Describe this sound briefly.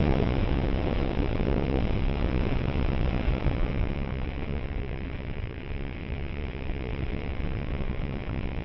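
Wind noise from the airflow rushing over an onboard camera's microphone on an RC glider in flight.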